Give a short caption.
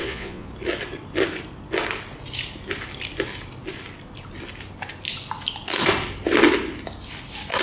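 Close-miked crunching and chewing of blue Takis rolled tortilla chips.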